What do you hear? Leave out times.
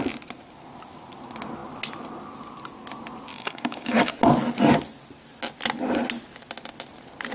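Clear plastic seal being picked at and peeled off the side of an iPod Touch box: scattered crackles and scratches of plastic under the fingers, a sticky seal that is tight to come off.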